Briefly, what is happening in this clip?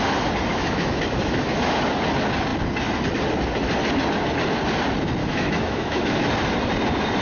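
A freight train's autorack and double-stack container cars rolling past: steel wheels running on the rails in a steady, loud rumble, with clicking as the wheels cross rail joints.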